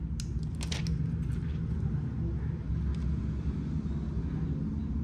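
A few sharp clicks and taps, most of them about a second in, from small tools and parts being handled during a phone screen replacement, over a steady low rumble.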